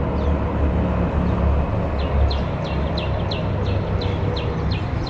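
A bird calling a quick series of short, downward-sliding high notes, about three a second, starting about one and a half seconds in, over a steady low rumble.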